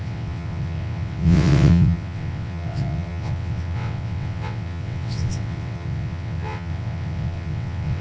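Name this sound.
traffic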